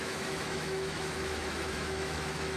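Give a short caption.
A steady low mechanical hum with a few constant tones, over an even hiss of noise.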